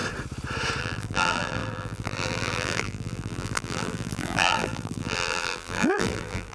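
KTM 350 EXC-F single-cylinder four-stroke dirt bike engine chugging at low revs as the bike creeps up a steep, rutted trail. The engine stops about five seconds in as the bike tips over, and a short cry from the rider follows.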